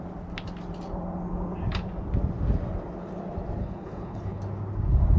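A distant engine drone: a steady low hum that grows into a louder rumble about four and a half seconds in, with a few light clicks from hand work on the plow parts.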